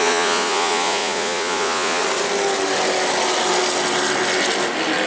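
Several short-track racing trucks running together at speed: a dense, steady engine blare with one engine note drifting slowly down in pitch.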